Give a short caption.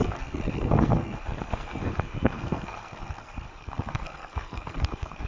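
Gravel bike rolling over a loose, rocky dirt track: tyre crunch and rumble with frequent knocks and rattles as it bounces over stones.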